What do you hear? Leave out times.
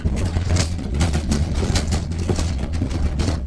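Sheep hooves scrambling and clattering on a livestock trailer's metal chequer-plate floor, with repeated knocks, as a ewe that had gone down in the packed trailer is got back onto her feet. Under it runs a low, steady rumble of wind on the microphone.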